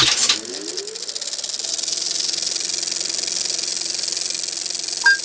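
Film projector starting up: a loud rattle at the start, its motor whirring up in pitch, then running steadily with a fast clatter and hiss. A short beep from the countdown leader sounds near the end.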